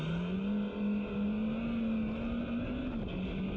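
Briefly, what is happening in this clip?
Segway GoKart Pro 2's engine-sound speaker playing a simulated engine note whose pitch steps up and down with the throttle.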